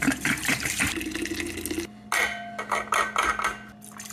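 Clicks and knocks from handling a stainless thermal coffee carafe and a ceramic mug, in two bursts, then coffee pouring into the mug near the end.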